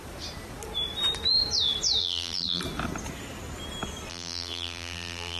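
Birds singing: a run of clear whistled notes, each sliding down in pitch, about half a second in, then a quick trill near the end.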